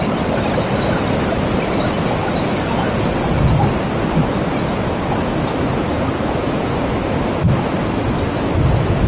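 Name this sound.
river rapids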